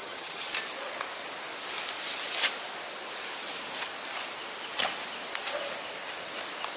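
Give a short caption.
Steady high-pitched drone of insects in a chorus.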